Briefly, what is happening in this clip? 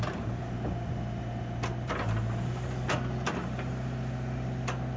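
Skid steer engine running steadily, its pitch shifting slightly under hydraulic load. Several sharp metallic clunks and two brief hisses can be heard over it.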